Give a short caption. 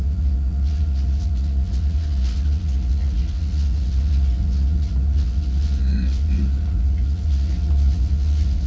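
Steady low rumble of a moving train heard from inside the carriage as it runs over the tracks, with a faint constant whine above it.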